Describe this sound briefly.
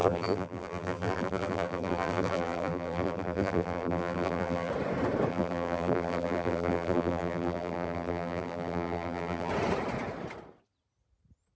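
A quieter steady rumble.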